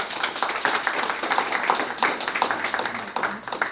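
A small audience applauding, a dense patter of many hands clapping that thins out near the end.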